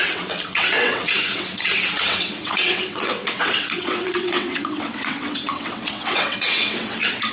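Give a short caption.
Spoons scraping and clinking against stainless steel plates as people eat, in many small irregular clinks and scrapes.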